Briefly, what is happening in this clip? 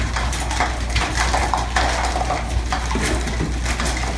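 A litter of terrier puppies at play: many light scattered clicks and knocks, with occasional small puppy vocal sounds.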